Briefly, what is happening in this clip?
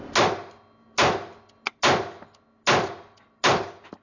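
Semi-automatic pistol fired at an indoor range.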